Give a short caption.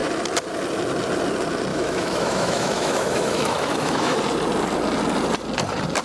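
Skateboard wheels rolling over asphalt, with several sharp clacks scattered through as the board's tail and deck hit the pavement on popped and landed flatground tricks.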